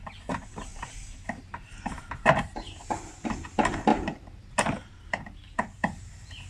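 Hand tools and small mower parts being handled, giving irregular small clicks and taps, with sharper knocks about two and a half seconds in and near five seconds.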